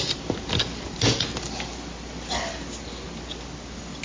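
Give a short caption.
A small circuit board being unclipped and lifted off an Ableton Push 2's main board. A few light ticks of handling come first.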